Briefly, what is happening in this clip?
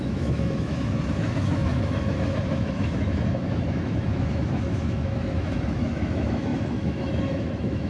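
Double-stack container well cars of a long freight train rolling past close by: a steady rumble of steel wheels on rail with clickety-clack, and a steady high tone ringing above it.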